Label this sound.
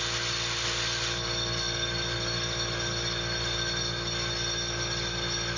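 air blow gun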